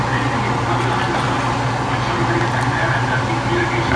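A pot of water boiling with pasta on a stove, giving a steady low hum with an even hiss over it.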